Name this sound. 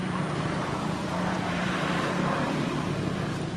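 vehicle engine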